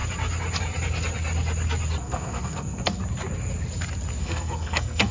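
A Labrador retriever panting, over a low steady rumble, with a few light clicks.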